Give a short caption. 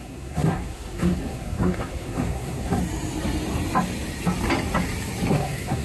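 BR Standard Class 2MT steam locomotive No. 78018 moving slowly alongside the platform: steam hissing.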